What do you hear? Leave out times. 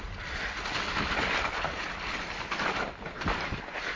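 Mountain bike riding down a muddy woodland trail over wet leaf litter: a steady rush of wind on the microphone and tyre noise, broken by several sharp knocks from the bike jolting over bumps.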